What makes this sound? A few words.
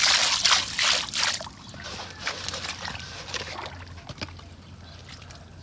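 water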